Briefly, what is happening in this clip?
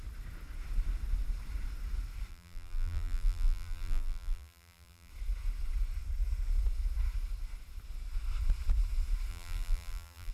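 Wind buffeting the action camera's microphone during a downhill ski run, heard as a steady low rumble.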